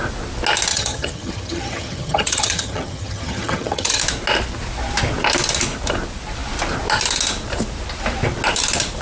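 Socket ratchet clicking faintly in about seven short bursts, one every second and a half or so, as it is swung back and forth to turn an Audi 3.0T V6's crankshaft over by hand, checking that the engine still turns freely.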